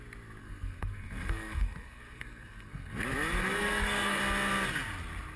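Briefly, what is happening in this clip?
Yamaha Nytro X-Ride snowmobile's four-stroke three-cylinder engine revving up and down while riding in deep powder snow.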